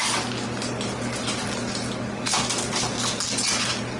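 Chef's knife cutting a small head of green cabbage into quarters on a plastic cutting board: a few faint crunches and taps over a low steady hum.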